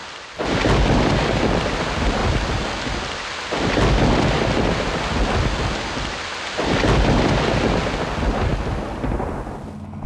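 Rain falling steadily with thunder rolling three times, each roll swelling and fading over about three seconds. Near the end a helicopter rotor's steady pulsing drone cuts in.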